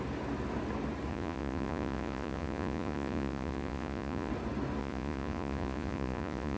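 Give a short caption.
A 2016 Bard 4-ton wall-hung heat pump running steadily in heat mode: an even compressor hum under the noise of the fan moving air, with a faint steady whine.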